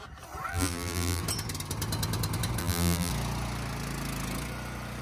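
Honda single-cylinder gas engine of a Pressure-Pro Eagle II pressure washer being pull-started: a sharp yank on the recoil starter, then the engine catches a little under a second in and runs fast and loud, settling into a steadier run after about three seconds.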